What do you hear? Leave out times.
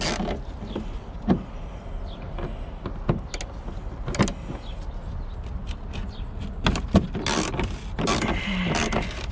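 Hand ratchet with a socket working fasteners.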